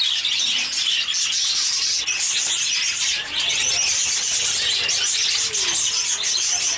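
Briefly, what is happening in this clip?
Budgerigars chattering and chirping, many quick overlapping chirps with no break.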